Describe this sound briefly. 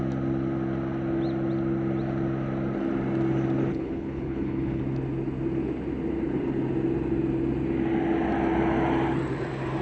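Steady low drone of the cruise ship Nippon Maru's machinery heard across the water, a set of held low tones over a hiss of wind and water.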